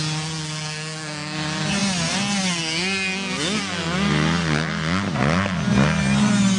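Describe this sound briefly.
Several motocross bikes' engines revving up and down as they ride the track, overlapping at different pitches, with the engine notes rising and falling through gear changes and throttle.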